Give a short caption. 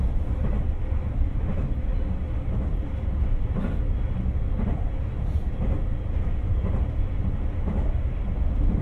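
Running sound inside the passenger car of an electric commuter train travelling between stations: a steady low rumble of wheels and running gear, with a few faint clicks.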